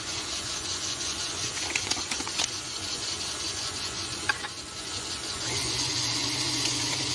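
KitchenAid stand mixer running steadily, its flat beater working flour into a thick green peanut-butter cookie dough in a stainless steel bowl. There are a few light knocks about one and a half seconds in and again about halfway, and the motor gets louder from about five and a half seconds in.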